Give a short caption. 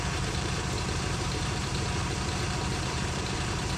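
Squarebody pickup's engine idling steadily, heard close up from the open engine bay.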